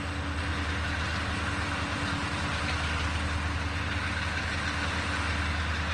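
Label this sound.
diesel locomotive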